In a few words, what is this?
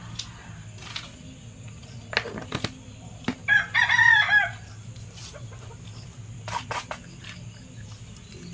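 chicken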